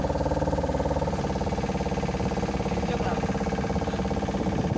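Car engine running steadily with road rumble, heard from inside the cabin while driving.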